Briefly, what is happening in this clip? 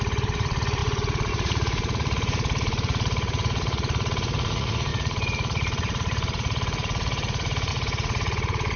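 A small engine running steadily, a low rumble with a steady whine over it, as the model diesel engine drives the miniature rice mill.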